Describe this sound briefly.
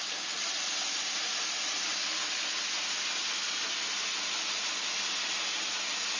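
Electric peanut peeling machine running steadily, its motor driving the peeling drum by V-belts: a dense, even rush with a steady hum underneath.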